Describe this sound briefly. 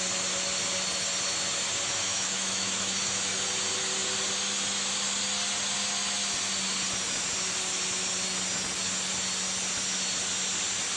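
Small handheld electric circular saw cutting through a plywood sheet, its motor running with a steady high whine.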